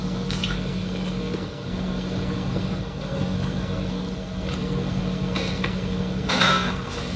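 A man eating a pan-toasted chicken shawarma wrap: soft handling clicks, then a short crunchy bite about six and a half seconds in, over a steady low hum.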